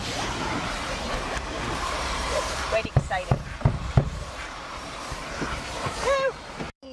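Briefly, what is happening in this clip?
Vacuum cleaner running steadily, its hose and crevice nozzle sucking along car seats and the floor.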